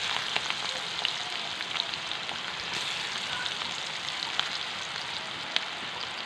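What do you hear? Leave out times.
Chopped onion, cabbage and carrot sizzling in hot oil in a kadhai, a steady frying hiss.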